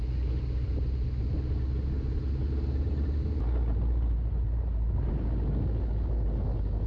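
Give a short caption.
Safari jeep driving, its engine running steadily under heavy wind buffeting on the microphone.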